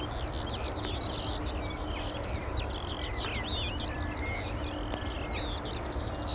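Songbirds singing busily, a dense run of quick chirps and warbled phrases, over a steady low rumble.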